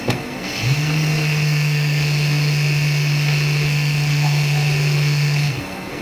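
Small vibration motor, driven by an Arduino at about 60% PWM, buzzing steadily for about five seconds: it spins up about a second in and cuts off near the end, its timed run set off by the pressure sensor passing its threshold. Two soft clicks come just before it starts.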